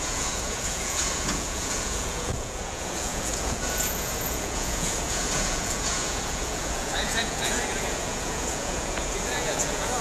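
Steady low rumbling noise of vehicles in a covered car park, with voices faintly under it.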